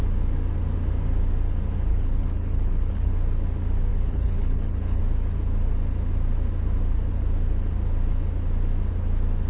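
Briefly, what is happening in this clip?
Car engine idling while stopped, heard from inside the cabin as a steady low hum.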